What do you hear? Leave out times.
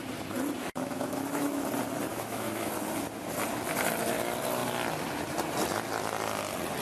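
Several classic touring-car engines, from Minis, Mustangs and Lotus Cortinas, running together and rising and falling in pitch as the cars roll off the warm-up grid.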